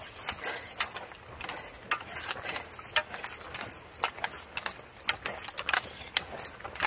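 Hiker walking a forest trail with a loaded backpack: footsteps and pack gear rattling and clinking with each stride, a quick irregular run of sharp clicks.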